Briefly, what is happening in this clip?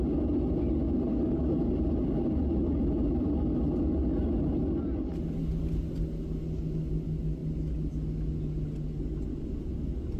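Boeing 737-700 taxiing, heard from inside the cabin: a steady low rumble of its CFM56 jet engines at taxi power.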